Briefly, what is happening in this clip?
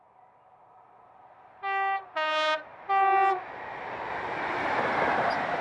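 InterCity 125 High Speed Train sounding its two-tone horn in three short blasts, high, low, high.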